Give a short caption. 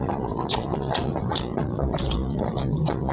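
A man chewing and biting fried fish and rice eaten by hand, with frequent short smacking clicks of mouth and lips.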